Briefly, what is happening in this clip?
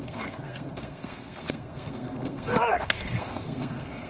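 Prop lightsaber duel.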